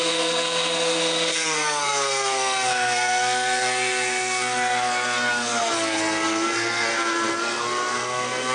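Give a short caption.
DeWalt benchtop thickness planer running.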